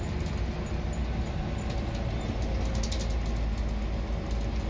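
Scania N94UB single-deck bus under way: a steady low drone from its diesel and running gear, with a faint steady whine partway through. Light clicks and rattles start about three seconds in.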